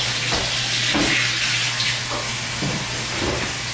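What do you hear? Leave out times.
Kitchen work noise: a steady hiss with a few knocks and clatters.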